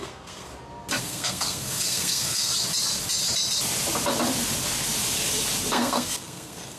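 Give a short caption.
Restaurant cooking sounds: a few clinks of tableware.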